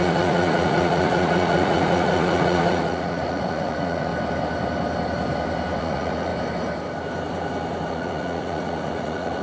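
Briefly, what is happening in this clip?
Diesel locomotive engines running.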